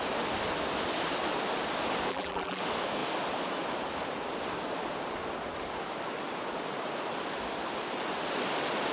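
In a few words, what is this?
ocean waves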